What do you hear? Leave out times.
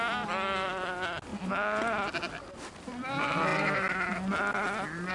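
Sheep bleating: about five long, quavering calls, some overlapping, with short gaps between them.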